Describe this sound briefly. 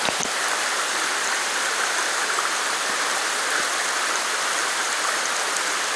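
Small creek water running steadily over rocks in a shallow riffle.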